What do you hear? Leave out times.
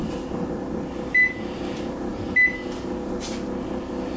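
Hamilton Beach microwave oven: its running hum in two short spells while keypad beeps sound at each button press.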